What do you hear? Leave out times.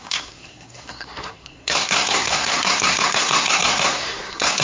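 Valken SW1 paintball marker, with its suppressor-style MP5 barrel, firing long strings of rapid shots.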